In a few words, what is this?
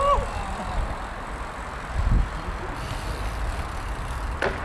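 bicycle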